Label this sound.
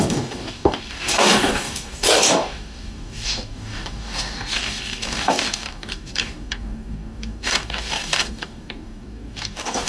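knocks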